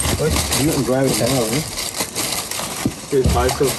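People's voices laughing and exclaiming without clear words, over crackling and rustling of dry leaf litter.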